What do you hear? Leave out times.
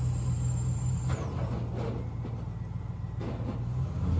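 Car engine running steadily at idle, a low even hum with small shifts as the car is eased forward.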